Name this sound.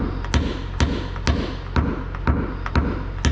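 knockdown tool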